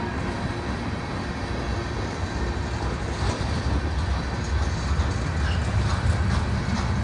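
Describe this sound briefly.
Freight train rolling past, a steady rumble of wheels and cars on the rails.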